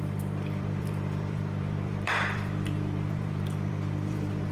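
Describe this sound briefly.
Someone eating a fried mince samosa with their hands.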